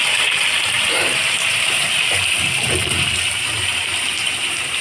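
Chicken and potato curry sizzling in an aluminium kadai on an induction cooktop: a steady crackling hiss, with one short louder scrape or knock about a second in.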